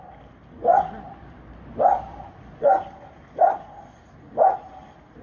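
A dog barking in play at an otter: seven short, loud barks, about one a second.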